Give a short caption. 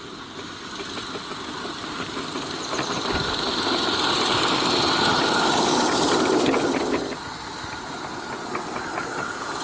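Small live-steam garden-railway locomotive hauling coaches.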